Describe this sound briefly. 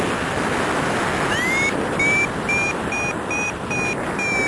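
Steady wind rushing over the microphone in paraglider flight.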